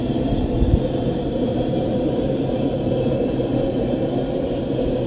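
A steady, low mechanical hum that does not change.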